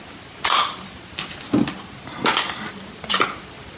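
Plastic Stampin' Pad ink pad cases being flipped open and set down on a tabletop: four short sharp clicks and taps, the first the loudest.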